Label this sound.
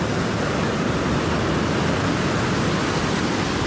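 ocean surf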